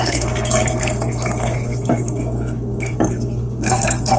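Water trickling and dripping from a glass measuring cup into a glass jar of water, poured slowly in small splashes to top the level up to a mark. Two light clicks come about two and three seconds in.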